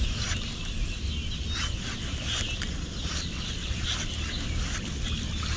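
Birds calling in short scattered chirps over a steady low rumble.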